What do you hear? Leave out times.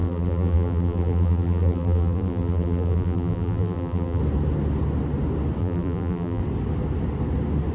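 Pacific surf breaking and washing up a sandy beach: a steady rushing noise with a deep low rumble.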